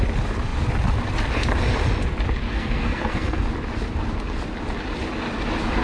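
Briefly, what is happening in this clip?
Santa Cruz Bronson mountain bike rolling down a rocky dirt trail: steady, rumbling wind buffeting on the bike-mounted camera's microphone, with tyre noise and rattling from the bike over the rough ground.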